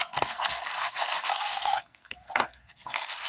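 Plastic packaging bag crinkling and rustling as it is handled and pulled from a cardboard box. The rustle runs for about two seconds, breaks for a moment with a few sharp clicks, then starts again.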